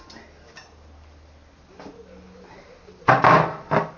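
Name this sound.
spatula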